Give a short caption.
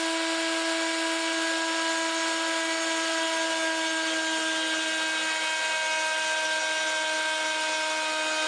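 Homemade CNC router's spindle, a hand router motor, running with a steady high-pitched whine while its bit mills grooves into a wooden board.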